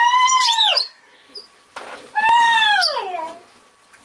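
Two loud, drawn-out animal calls, about a second each. Each rises a little, holds, then slides down in pitch. A single sharp click falls between them.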